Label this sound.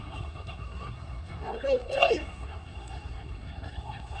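dog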